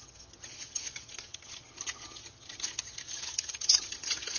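Clear plastic parts bag from a carburetor rebuild kit crinkling and crackling in the hands as the check balls are got out of it, with a quick cluster of crackles about three and a half seconds in.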